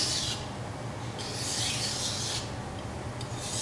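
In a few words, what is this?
knife sharpening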